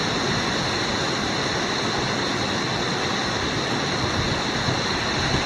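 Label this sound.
rushing noise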